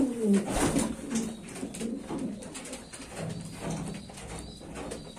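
Racing pigeons cooing in the loft: several low, soft coos, one right at the start and more in the second half, with light clicks between them.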